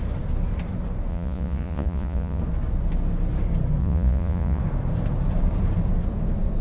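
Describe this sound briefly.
Steady low rumble of a coach's engine and tyres, heard inside the cabin while cruising on a motorway.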